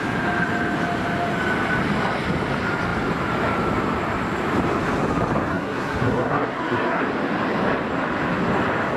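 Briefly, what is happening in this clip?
Boeing E-6B Mercury's four CFM56 turbofan engines at high power on departure.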